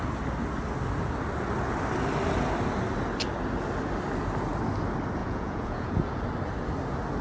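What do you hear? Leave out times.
Steady city street traffic rumble.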